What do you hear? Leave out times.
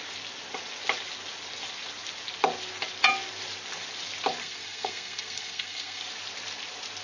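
Mutton pieces sizzling as they fry in their own rendered fat in a metal karahi, with a wooden spoon stirring and knocking against the pan at irregular moments, the pan ringing briefly after some of the harder knocks.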